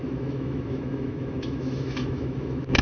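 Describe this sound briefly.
Rim of a Rostyle wheel cover scraping and rubbing against a hammer head held as an improvised English wheel, a steady scratchy metal-on-metal sound.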